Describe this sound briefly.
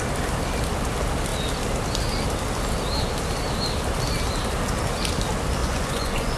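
Stock nature ambience: many small birds chirping in short, high calls over a steady outdoor hiss.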